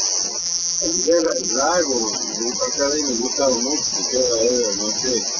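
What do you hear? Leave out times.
Steady, high-pitched insect chorus.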